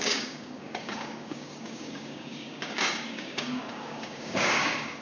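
Handling noises close to the microphone: a few scattered sharp clicks, then a short rustle about four seconds in.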